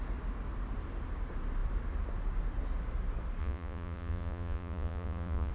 essen, kopstadtplatz
Sitting on a bench in the early afternoon. General atmosphere of the place.
Projekt - Klangpromenade Essen - topographic field recordings and social ambiences
Essen, Germany, 9 June, ~23:00